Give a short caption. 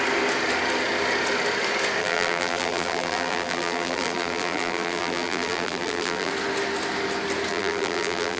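Lionel model train of scale tank cars rolling along metal track: a steady hum of wheels on the rails, with faint clicking.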